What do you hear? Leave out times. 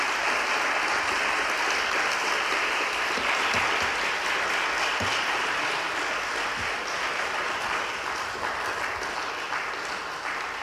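Audience applauding.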